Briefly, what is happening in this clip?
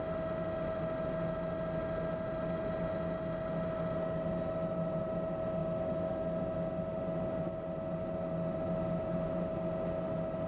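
Cabin noise of a Bell 206B-3 JetRanger III helicopter in level flight: the steady high whine of its Allison 250 turboshaft engine and drivetrain over a low hum and the rush of rotor and airflow noise.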